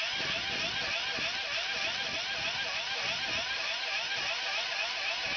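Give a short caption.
Electric blade grinder, a coffee-mill type with four steel blades, running at full speed while pulverising potassium nitrate. Its high whine wavers rapidly in pitch as the grinder is shaken.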